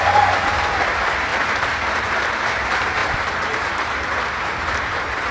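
A large congregation applauding: dense, steady clapping that eases off slightly towards the end.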